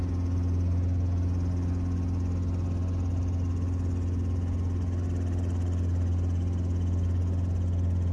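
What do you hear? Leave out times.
A few light handling clicks.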